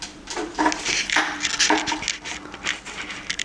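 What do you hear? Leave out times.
A dog stroller's plastic and metal frame parts clicking and rattling as the front section is worked onto the body and pushed into its clips.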